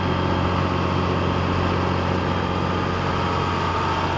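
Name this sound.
vehicle engine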